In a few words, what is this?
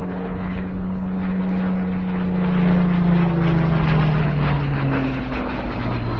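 aircraft engine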